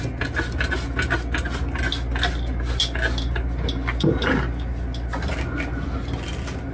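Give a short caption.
Scattered small clicks, taps and rustles of items being handled while a refrigerator is cleaned out, with the phone rubbing against clothing.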